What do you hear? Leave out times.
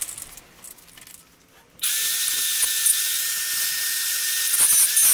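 Scattered clicks, knocks and rattles of parts being handled.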